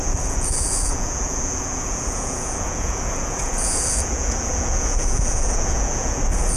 日本, 北海道斜里郡斜里町 - Ohotsuku ocean